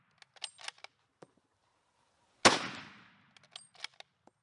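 A .404 Jeffery bolt-action rifle fires once, a little past halfway through, and the report fades away slowly. Before and after the shot come short metallic clicks of the bolt being worked to chamber the next round.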